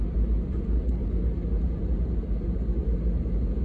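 Deep, steady cabin rumble of an Airbus A320 taxiing, heard from a seat over the wing.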